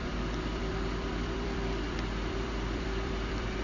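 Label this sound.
forklift engine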